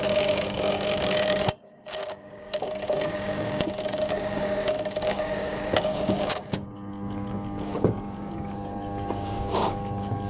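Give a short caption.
NSM GP Minibox jukebox record-changer mechanism running: a motor whirring with clicks and clatter from its gears and racks. It pauses and starts again several times as the mechanism cycles.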